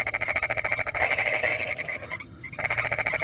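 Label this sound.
frogs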